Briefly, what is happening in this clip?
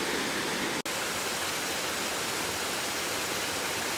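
Mountain stream rushing over rocks in small cascades.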